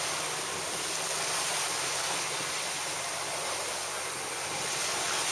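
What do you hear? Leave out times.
Steady rush of wind and choppy sea water, even throughout with no distinct splash or impact.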